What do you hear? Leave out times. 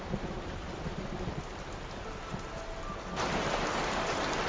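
Rain and thunder in a film soundtrack.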